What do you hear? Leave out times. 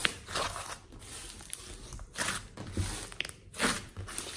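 A large mass of homemade slime mixed with clay being stretched, folded and squeezed by hand, giving irregular sticky crackles and pops.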